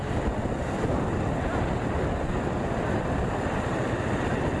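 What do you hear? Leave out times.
Steady rush of wind and road noise on a camera riding on a moving Bajaj Pulsar 220F motorcycle, with the bike running underneath.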